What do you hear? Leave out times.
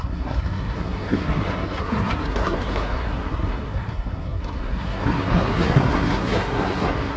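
Wind buffeting the microphone over the wash of waves, with a steady low rumble underneath.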